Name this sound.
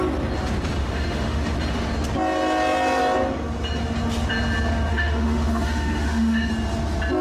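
train horn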